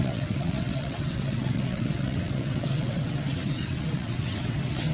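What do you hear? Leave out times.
Steady low outdoor background rumble with indistinct voices and a few faint clicks.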